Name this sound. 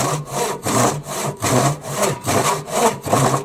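hand saw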